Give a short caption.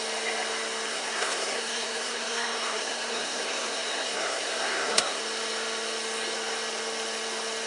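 A faint, steady electrical hum with a few light clicks.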